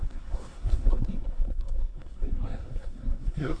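Wind buffeting the camera microphone: a loud, constant low rumble, with faint voices under it.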